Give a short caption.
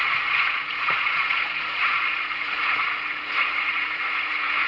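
Small motorboat running steadily across open sea: a constant engine hum under the rush and splash of water along the hull.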